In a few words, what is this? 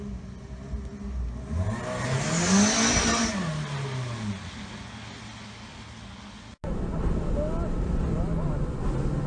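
car engine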